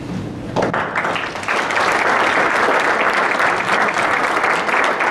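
Congregation applauding: the clapping starts about half a second in and grows fuller about one and a half seconds in, then holds steady.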